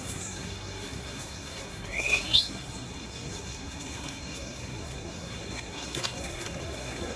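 A single short, high-pitched animal squeak rising in pitch, about one and a half seconds in, over a quiet background with a few faint rustles in the dry leaf litter.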